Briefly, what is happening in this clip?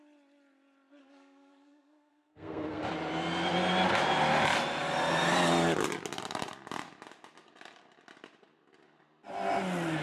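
Rally cars at speed on a tarmac stage, one after another in abruptly cut clips, with engine pitch rising and falling through gear changes.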